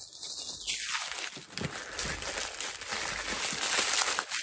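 Plastic and paper packaging crinkling and rustling as it is pulled off a mini backpack, in irregular handling noises.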